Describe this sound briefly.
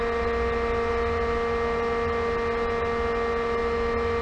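Pentair SuperFlo variable-speed pool pump running at a high speed setting.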